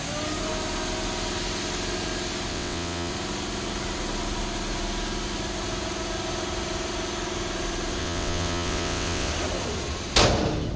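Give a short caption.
Tata tipper truck's diesel engine.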